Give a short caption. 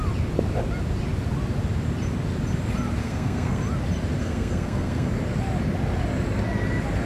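Short chirping animal calls, scattered all through, over a steady low rumble.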